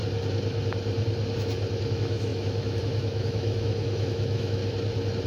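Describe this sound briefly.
Hand trigger spray bottle squirting water in rapid repeated strokes, rinsing silver chloride on filter paper in a Buchner funnel.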